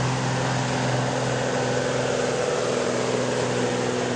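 Turbo-diesel engine of a pulling truck at full throttle under heavy load, dragging a weight-transfer sled and belching black smoke; a loud, steady low engine note that holds its pitch.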